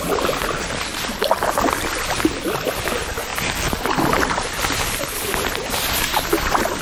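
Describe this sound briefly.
A paddle dipping into river water and splashing, with many small irregular splashes and drips over a steady watery rush.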